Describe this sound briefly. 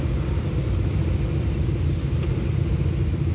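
Idling motorcycle and car engines: a steady low rumble.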